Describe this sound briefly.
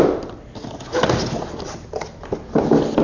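Cardboard packing pieces being pulled out of a shipping box and set down: an irregular run of cardboard scrapes, rubs and knocks.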